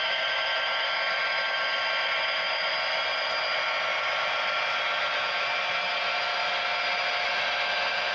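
HO scale freight cars rolling past on model railroad track, a steady whirring hiss of small metal wheels on rail with several constant tones in it.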